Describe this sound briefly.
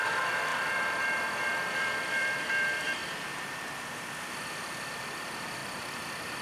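Horn of an approaching Norfolk Southern SD70 diesel locomotive blowing for a grade crossing.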